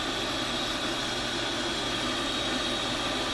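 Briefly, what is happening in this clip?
Kent/Jet/Acer vertical milling machine running steadily: the motor and belt-driven head hum evenly, with a steady high-pitched whine.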